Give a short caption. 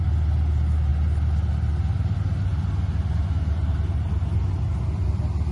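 Supercharged V8 car engine and exhaust running at a steady cruise: a loud, deep, even rumble without big rises or falls in revs.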